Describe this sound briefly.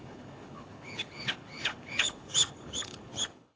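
Myna calling: a series of short whistled notes in three bouts.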